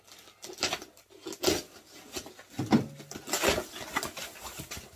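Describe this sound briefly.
Cardboard shipping box being opened and handled by hand: several sharp knocks and clatters.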